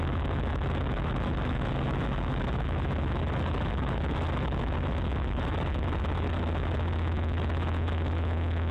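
EuroStar microlight's piston engine and propeller running steadily in flight, a loud even drone with rushing airflow, heard from inside the cockpit.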